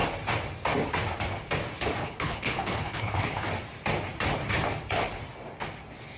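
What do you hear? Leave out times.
Boxing-gloved punches landing on a hanging heavy bag.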